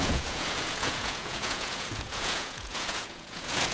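Plastic bubble wrap rustling and crinkling as it is pulled and unwrapped by hand, in uneven swishes, with louder ones about two and a half seconds in and near the end.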